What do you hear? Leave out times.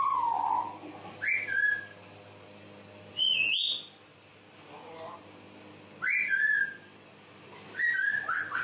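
African grey parrot whistling and calling: a long series of separate short whistles and calls, many sliding up or down in pitch, with quick runs of short repeated notes, over a steady low hum.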